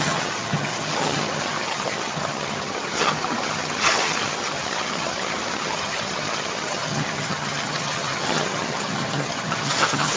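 Water splashing at the surface of a tilapia pond: a steady wash with a few sharper splashes, about 3 s in and again near the end, mixed with wind on the microphone.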